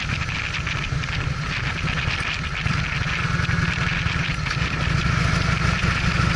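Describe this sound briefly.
Motorcycle riding at road speed: a steady rush of wind over the microphone.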